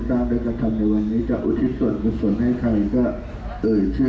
Soundscapes > Urban
Monk's Voice at Wat Arun, Bangkok, Thailand (Feb 23, 2019)
Field recording of a monk speaking softly at Wat Arun temple in Bangkok. Includes temple reverb and surrounding ambient noise.
Bangkok, Thailand, echo, human, spiritual, ambient, temple, Wat, voice, Arun, monk